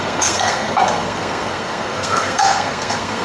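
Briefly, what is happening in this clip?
A handful of light clinks and knocks of dishes, bowls and serving utensils as food is handed into monks' alms bowls, scattered and irregular.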